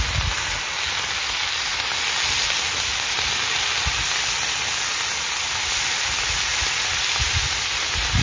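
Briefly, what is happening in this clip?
Water spinach and grasshoppers sizzling in a small wok as they are stir-fried over a wood fire, a steady hiss with a few dull low bumps.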